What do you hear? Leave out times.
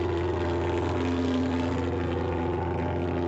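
Thermal fogging machine running with a steady, even drone as it blows out disinfectant fog.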